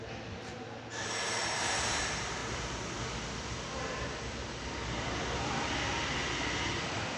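Steady machinery noise, a hum with a hiss over it, that steps up louder about a second in.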